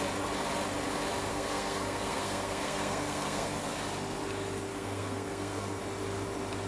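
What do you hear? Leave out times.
Freezer condensing unit running: steady electric hum of the refrigeration compressor with the condenser fan's air noise.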